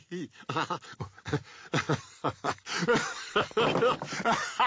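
A man giggling, held back at first, then breaking into louder, rhythmic laughter about three seconds in.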